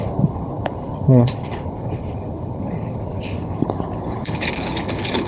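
Scattered single raindrops dripping onto a tarp-covered surface: faint, irregular ticks a second or so apart. A soft hiss comes in near the end.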